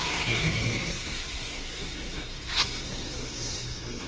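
Leak-test pressure hissing out of a car AC system through the manifold gauge set's hoses, dying down over the first couple of seconds; a sharp click about three seconds in.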